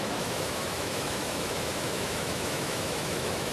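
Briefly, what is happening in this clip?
Kuang Si Falls' water cascading over tiered travertine ledges into turquoise pools: a steady rush of falling water.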